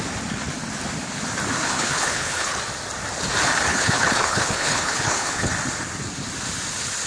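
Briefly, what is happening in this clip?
Continuous rushing noise of skiing downhill: wind buffeting the phone's microphone, mixed with skis sliding and scraping over packed snow. It swells and eases through the run.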